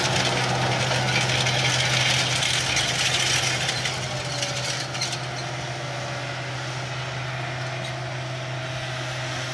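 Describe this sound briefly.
Case IH Quadtrac 580 tractor's diesel engine running steadily with a constant low drone over a broad hiss of field work.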